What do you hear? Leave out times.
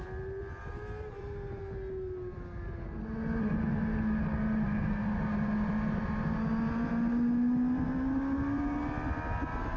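Sport motorcycle engine heard from a camera mounted on the bike, running hard on a race track.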